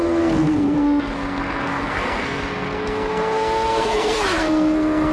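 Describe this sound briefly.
Benelli 600i's inline-four engine, fitted with a slip-on exhaust, running at high revs as the bike passes at speed.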